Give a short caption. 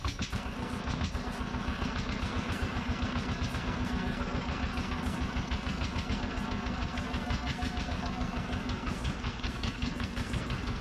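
Small single-cylinder diesel engine running steadily, its firing strokes making an even, rapid beat; it is being test-run before teardown.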